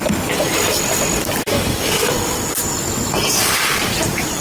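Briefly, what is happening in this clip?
Scattered faint clicks.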